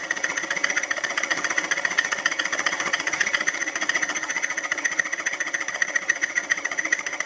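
Small homemade laminar flow engine running steadily on an alcohol burner, a fast, even mechanical ticking with a steady hum under it, as it drives a small generator lighting an LED.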